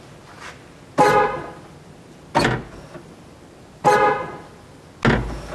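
Chrysler Town & Country minivan's horn beeping twice, about three seconds apart: the chirp that confirms the power door locks have been locked. A sharp click comes between the two beeps, and a dull thump comes near the end.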